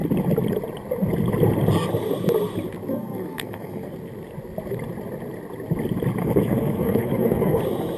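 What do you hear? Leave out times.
Underwater scuba regulator breathing.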